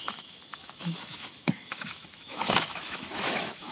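Dry leaf litter and low forest plants rustling and crackling as they are handled and brushed by, in a few short crackles, the loudest a little under three seconds in.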